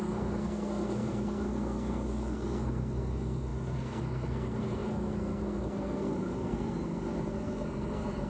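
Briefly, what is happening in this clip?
BMW R1200GS boxer-twin engine running under way, its note rising and falling several times with throttle and gear changes, over steady wind noise.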